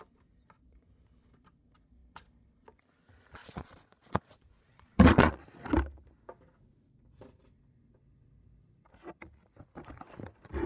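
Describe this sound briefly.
Rustling and rubbing of a phone being handled and moved around, with scattered small clicks and knocks.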